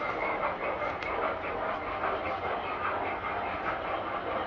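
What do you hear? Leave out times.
Tinplate model trains running on the layout: a steady running hum and rattle of motors and wheels on the track, with a couple of light clicks.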